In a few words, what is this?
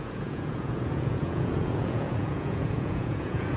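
ambient noise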